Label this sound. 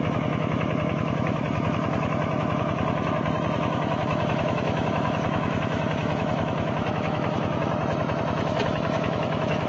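engine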